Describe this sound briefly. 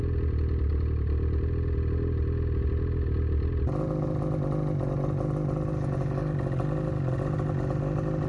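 Ski-Doo 850 E-TEC two-stroke twin snowmobile engine running steadily.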